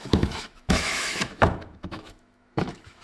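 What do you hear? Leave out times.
Handling noise from a hard plastic storage box and paper cards: a series of irregular thunks and scrapes of plastic, with the rustle of card being picked up.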